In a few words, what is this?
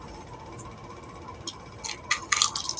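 eggshell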